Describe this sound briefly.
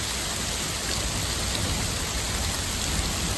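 Steady splashing hiss of water pouring down a roadside rock face and spattering on the ground.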